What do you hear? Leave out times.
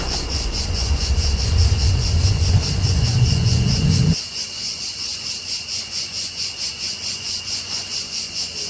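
Crickets chirping steadily in a fast, pulsing trill.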